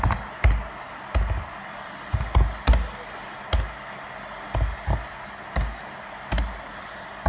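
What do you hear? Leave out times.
Typing on a computer keyboard: irregular runs of key clicks with short pauses between words and lines.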